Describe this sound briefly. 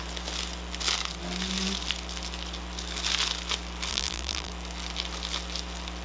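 Clear plastic wrapping on a rolled diamond painting canvas crinkling and crackling in irregular spurts as it is handled and pulled open. Underneath runs a steady low hum.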